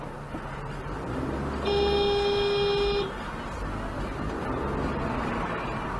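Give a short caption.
Car horn honking at a car pulling out in front.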